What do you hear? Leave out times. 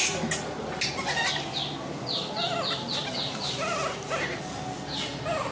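Animal calls.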